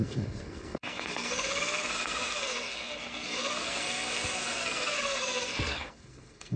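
Hand-held electric drill boring a hole through a thin flat top board: the motor whines for about five seconds, its pitch sagging in the middle and rising again, then it stops.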